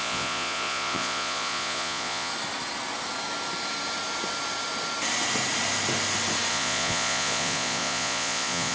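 Leister Triac ST hand-held hot-air plastic welder running, its blower giving a steady hiss of hot air. A little over halfway through the hiss steps up, louder and brighter.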